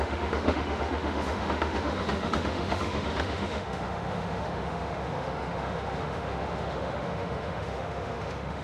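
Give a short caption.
Antique farm tractor engine running with a steady, rapid firing beat.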